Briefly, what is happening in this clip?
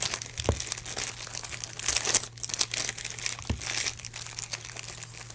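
Foil Topps Chrome trading-card pack wrappers being torn open and crinkled by hand, with a dense, irregular crackle throughout as the cards are pulled out and handled. A steady low hum sits underneath.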